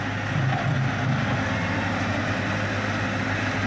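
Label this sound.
wheel loader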